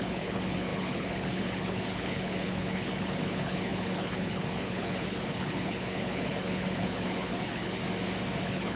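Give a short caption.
Steady machine hum: a constant low drone with a few fainter steady tones over a broad hiss, not changing in pitch or level.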